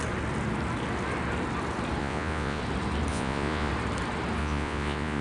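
Steady rushing outdoor background noise, with a few faint clicks.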